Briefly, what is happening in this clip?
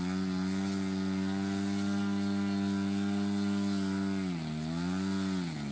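Giant-scale radio-controlled model airplane's engine running at high throttle on the ground, propeller spinning. The engine holds a steady speed with brief dips a few times.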